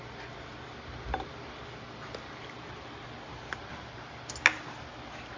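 Kitchen handling noises: a soft thump about one and a half seconds in and a sharp click near the end, with a few faint ticks, over a steady low hum.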